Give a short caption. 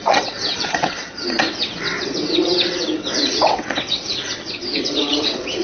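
A hen clucking low and steadily while her chicks keep up a stream of short, high cheeps as they feed.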